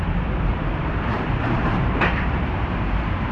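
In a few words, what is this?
traffic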